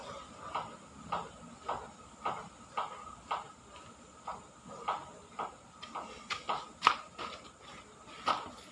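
A caged myna giving a long series of short, sharp calls, about two a second, with one louder call past the middle. A faint steady high tone runs behind.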